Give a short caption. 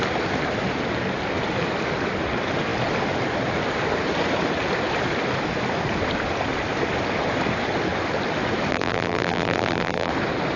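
Shallow river rapids rushing steadily over rocks, with the white water churning right beside the microphone.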